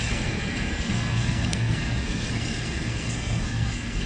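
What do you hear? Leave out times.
Empty container flat wagons of a freight train rolling past on the rails, with a steady high ring from the wheels.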